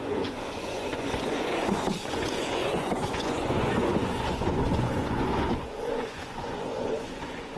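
Mountain bike tyres rolling over a packed dirt trail, a rough, noisy rumble that grows heaviest around three and a half to five and a half seconds in and then drops away to a quieter rolling hiss.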